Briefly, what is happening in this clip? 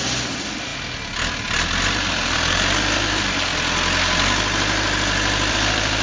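JCB 212S backhoe loader's diesel engine running, its pitch shifting a few times as the engine speed changes.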